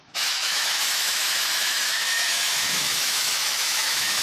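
Electric hammer drill with a masonry bit boring into a concrete wall. It is a loud, steady, hissing grind that starts abruptly about a third of a second in, with a faint motor whine under it.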